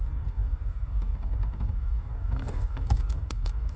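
Computer keyboard keys clicking as a short run of key presses, mostly in the second half, over a steady low rumble.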